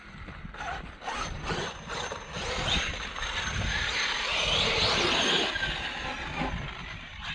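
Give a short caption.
A Losi 5ive-B 1/5-scale RC buggy's 1100kv brushless motor, run by a Castle XLX2 controller, whining up and down as it speeds up and slows, with its tyres on sand and gravel.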